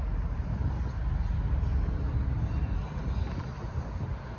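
Road traffic: cars driving past over a railroad grade crossing, tyre and engine noise swelling and easing as they pass.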